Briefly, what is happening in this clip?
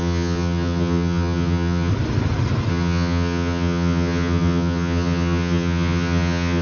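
Several small motorcycle engines idling at a stop, a steady low rumble, the nearest being the single-cylinder Yamaha Jupiter MX King 150 that the rider is on.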